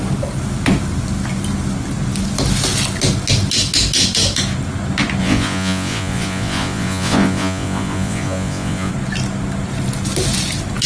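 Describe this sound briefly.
Soaked rice being scooped with a metal mesh strainer and tipped into a pot of boiling water: water dripping and splashing over a steady low hum.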